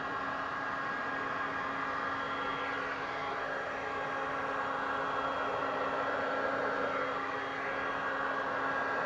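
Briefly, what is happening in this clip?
Handheld hair dryer switched on and running steadily.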